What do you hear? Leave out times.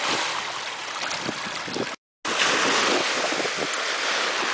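Sailboat under way: wind buffeting the microphone over water rushing and splashing along the hull.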